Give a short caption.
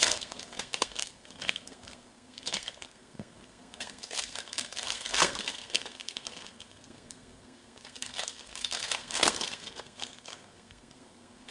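Crimped wrappers of 2020 Bowman baseball card packs being torn open and crinkled by hand, with the cards inside handled and flipped through.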